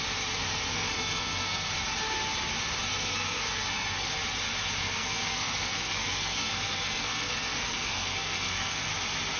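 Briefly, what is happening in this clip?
Large band sawmill running, its blade cutting lengthwise through a big mahogany log to slice off boards.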